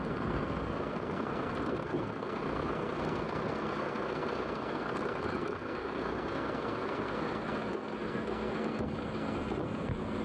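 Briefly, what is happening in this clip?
Flatbed tow truck's engine running steadily while it drives the tilting bed and winch that lower the car.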